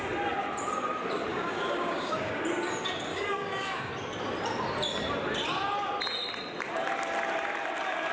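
A basketball being dribbled on a hardwood gym floor, with short high sneaker squeaks from players running on the court, over a steady background of crowd voices and shouting.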